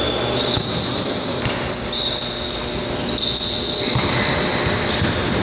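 Futsal ball being kicked and passed on an indoor court, a sharp thud every second or so, with players' shoes squeaking on the court floor in short high squeals throughout.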